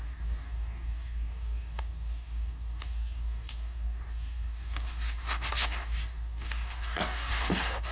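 Handling noises of a camera gimbal and its mini tripod being lifted out of a foam-lined box: scattered light clicks and taps, busier in the second half, with two louder knocks near the end. A steady low rumble runs underneath.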